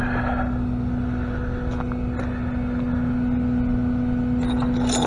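Tow truck engine running with a steady low hum throughout, with a few light knocks about four and a half seconds in.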